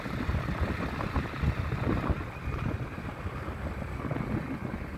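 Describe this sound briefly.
Wind buffeting the microphone on a moving motorcycle, with the motorcycle's engine running steadily underneath.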